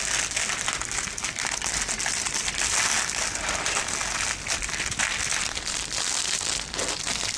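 Clear plastic Twinkie wrapper crinkling and crackling as hands work it open, a busy run of irregular crackles.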